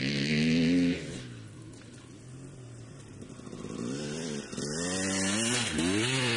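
Off-road motorcycle engine revving: loud and climbing for about a second and a half, then dropping away to a quieter running, then a series of rising revs near the end.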